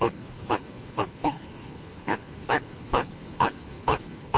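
Short animal calls repeated about twice a second, with a pause of nearly a second midway before the run resumes.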